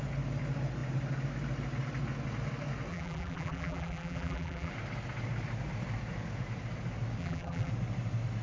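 Classic V8 cars and pickups idling and creeping past at walking pace, a steady low exhaust rumble. It swells a little near the end as a red square-body Chevrolet pickup rolls up close.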